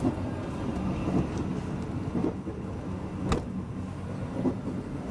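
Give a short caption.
Running noise of the Sancaka Utara passenger train heard from inside the coaches: a steady rumble of wheels on rail with frequent clicks and knocks.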